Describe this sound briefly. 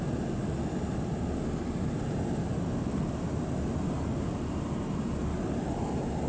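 Steady road and engine noise heard inside a moving car, with tyres on a wet road.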